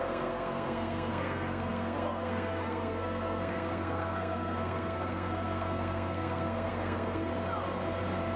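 Epcot FriendShip boat's engine running steadily, heard on board as an even drone with several held tones.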